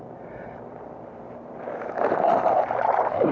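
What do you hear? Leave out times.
Rustling of tall grass and handling noise close to the microphone.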